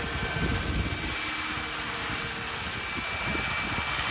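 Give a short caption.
Radio-controlled scale Bell 412 helicopter (Roban 800-size) in flight, its motor and four-blade rotor giving a steady high whine. Loud as it passes close.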